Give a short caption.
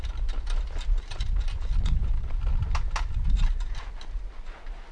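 Wind buffeting the microphone in uneven gusts, with scattered small clicks and rustles as a cloth rag is rubbed over the painted canvas.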